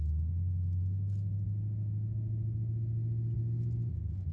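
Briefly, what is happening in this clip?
Ford 351 V8 with Holley Sniper fuel injection running under way, heard from inside the car's cabin as a loud low rumble.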